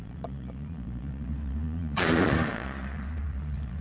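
A single 12-gauge shotgun blast firing a Duplex Kaviar slug about two seconds in: one sharp, loud report with a short ringing tail that fades within about half a second.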